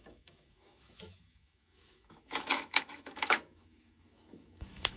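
Light clicks and rattles of a rubber expansion vessel hose and its fittings being handled and pushed into place inside a boiler casing. There is a quick cluster of clicks about two and a half to three and a half seconds in, and a single click near the end.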